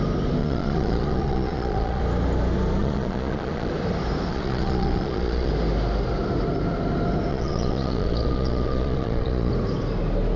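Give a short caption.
Go-kart engine running at speed.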